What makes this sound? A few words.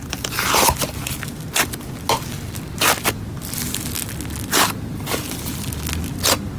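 slime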